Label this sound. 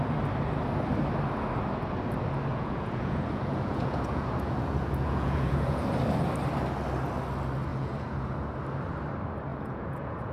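engine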